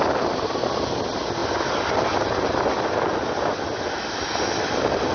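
Air France Airbus A340's four CFM56 turbofan engines running at low thrust as the jet taxis on the runway: a steady jet rushing hum.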